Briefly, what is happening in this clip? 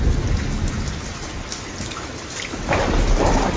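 Steady rain with many separate drops patting down, under rolling thunder.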